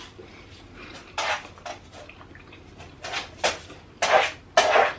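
A pet dog making short bursts of noise several times, coming more often and louder in the last couple of seconds.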